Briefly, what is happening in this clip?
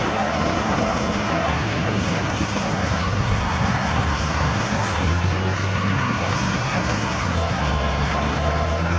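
A steady engine drone with a haze of noise over it.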